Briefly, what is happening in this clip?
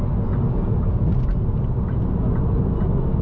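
A car driving along a road: steady low rumble of tyre and road noise with engine hum, unbroken throughout, with a few faint ticks.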